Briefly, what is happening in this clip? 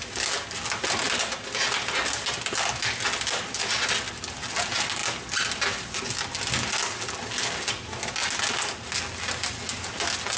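Latex modelling balloons squeaking and rubbing against each other as three are twisted together by hand into a spiral, in a steady run of short, irregular squeaks.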